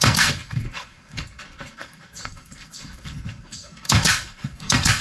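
Pneumatic nail gun firing into old wooden porch floorboards: sharp cracks in close pairs, once near the start and twice more about four and five seconds in.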